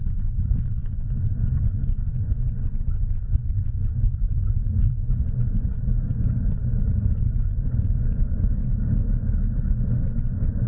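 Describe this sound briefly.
Steady low rumble of a dog-pulled rig's wheels rolling over a dirt trail, picked up through a handlebar-mounted camera, with wind on the microphone.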